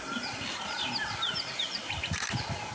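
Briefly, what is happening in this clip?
Birds calling in the bush: many short chirps and calls overlapping throughout.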